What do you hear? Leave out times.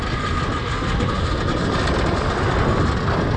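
Custom electric pit bike with a QS Motor 2000 W mid-drive being ridden along a paved path: a steady rush of wind and road noise, with a faint motor whine that slowly shifts in pitch.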